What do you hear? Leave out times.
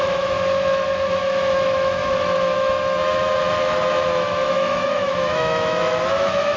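Whine of a Walkera F210 FPV racing quadcopter's motors and propellers in flight, heard from its onboard camera.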